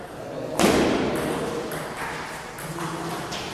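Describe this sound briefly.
Table tennis rally.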